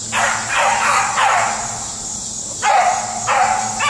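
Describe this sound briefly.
A pack of beagles baying in repeated bursts as they chase a rabbit by sight, with several cries close together early on and more scattered ones later. A steady high chirring of insects runs underneath.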